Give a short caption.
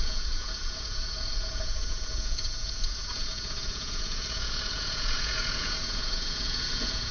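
Motorcycle engine running steadily as the bike rides slowly over a rough unpaved road, with an uneven low wind rumble on the microphone.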